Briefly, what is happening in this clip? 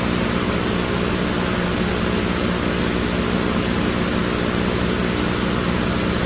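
Steady hiss with a low, even hum beneath it.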